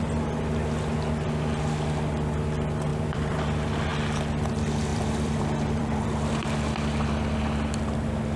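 Steady low drone of a boat engine out on the water, with three short sharp clicks: one about a third of the way in and two close together about two-thirds in.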